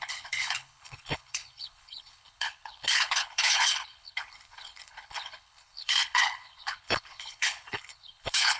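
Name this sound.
dishes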